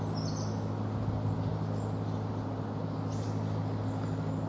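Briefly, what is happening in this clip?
Steady outdoor background hiss over a constant low hum.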